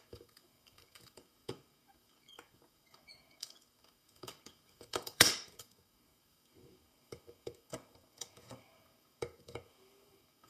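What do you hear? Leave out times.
Snap-ring pliers and small metal parts clicking and scraping as a retaining ring is worked off a tractor's bearing housing. Irregular light clicks.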